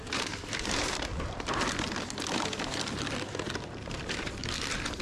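Rustling and crinkling as hands work inside a Spartan Pack insulated delivery backpack with a foil-lined compartment, a dense crackle of many small rustles.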